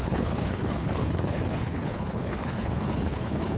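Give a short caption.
Steady wind noise buffeting the phone's microphone on a moving motorcycle, with the motorcycle's engine and road noise running underneath.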